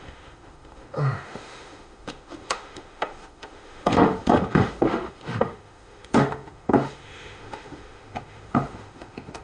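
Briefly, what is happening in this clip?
Clicks, taps and scraping of steel hand tools working staples out of a pine board.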